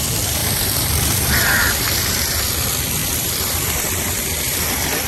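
Steady background noise of an open-air fish market, with one short call-like sound about one and a half seconds in.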